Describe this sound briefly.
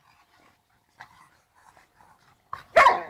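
Sarplaninac and Shar-Pei dogs barking in short, sharp barks during rough play. The barks come in clusters with quiet gaps between them.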